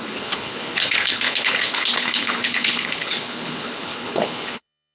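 Aerosol spray can being shaken, its mixing ball rattling in quick clicks, about seven a second for a couple of seconds. The sound then cuts off abruptly.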